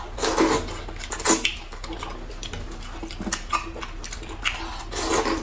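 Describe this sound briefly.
Two people eating noodles and soup: short slurps and chewing.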